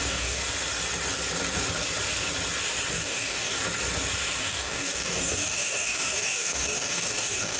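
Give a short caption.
Metal-cutting band saw running its blade through a solid round steel bar.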